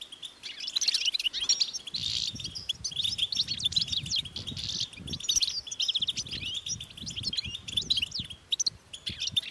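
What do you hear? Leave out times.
A group of European goldfinches twittering and chattering together, with many overlapping quick chirps and trills running on without a break.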